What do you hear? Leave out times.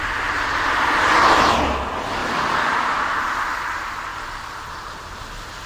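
BMW 320i (F30) saloon driving past.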